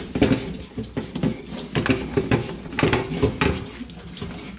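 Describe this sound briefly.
Kitchen tap running into a stainless steel sink while a paint-roller cover is rinsed and squeezed by hand, with irregular splashing.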